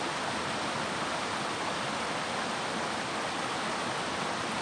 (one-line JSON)
{"title": "種瓜坑溪, 種瓜路桃米里, Puli Township - Stream sound", "date": "2016-04-21 11:39:00", "description": "Faced with streams\nZoom H2n MS+ XY", "latitude": "23.95", "longitude": "120.91", "altitude": "576", "timezone": "Asia/Taipei"}